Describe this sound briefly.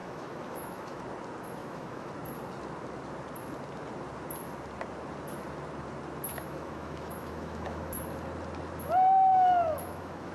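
An owl calls over steady dripping of rainwater from forest branches after rain.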